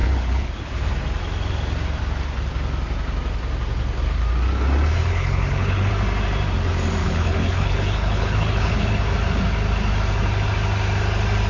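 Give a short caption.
Tourist boat's engine running steadily under way.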